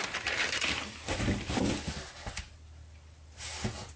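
Packaging paper and plastic rustling as they are handled, with a soft thump a little under two seconds in and a lighter knock near the end.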